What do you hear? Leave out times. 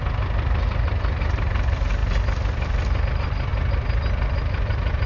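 2.3-litre four-cylinder diesel engine of a 1968 International Harvester B275 tractor running steadily while it pulls a two-furrow trailed plough through the soil. A few short knocks sound over it.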